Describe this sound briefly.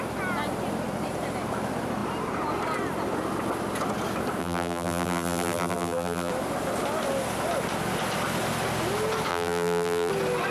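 Small ride train running on its track into a metal tunnel, with passengers whooping in long sliding calls.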